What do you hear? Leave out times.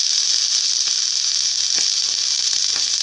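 Rebuildable vape atomizer coil firing: a steady sizzling hiss with scattered crackles and pops as the e-liquid boils off the old cotton wick, which still does not give a burnt hit.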